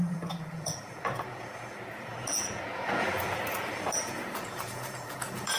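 A handful of light clinks and taps of a metal spoon against a ceramic bowl during a meal, over faint room noise.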